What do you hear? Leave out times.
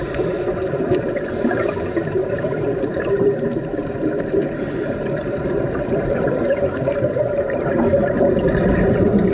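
Underwater sound picked up through a camera's waterproof housing: a steady, muffled low rush of water with the gurgle of scuba divers' exhaled regulator bubbles, and a faint steady hum running through it.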